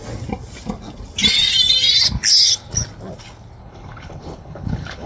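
Newborn piglet squealing as it is handled: a wavering high squeal about a second in, then a shorter, louder shriek, with faint rustling and knocks around them.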